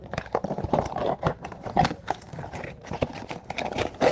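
Cardboard toy box with a clear plastic window being opened by hand: an irregular run of clicks, crinkles and tearing sounds, with the longest, loudest tear near the end.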